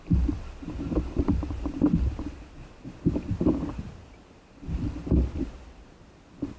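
Small waves slapping and knocking against a stand-up paddle board, heard through a camera fixed to the board's deck as irregular muffled low thumps and sloshes. The loudest knock comes about three-quarters of the way through.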